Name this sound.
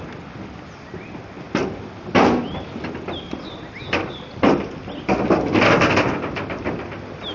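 outdoor ambience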